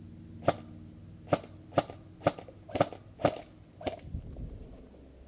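Airsoft rifle firing single shots: about seven sharp cracks roughly half a second apart, then one more after a short pause near the end.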